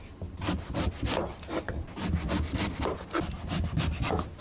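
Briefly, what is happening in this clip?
Kitchen knife chopping on a wooden cutting board.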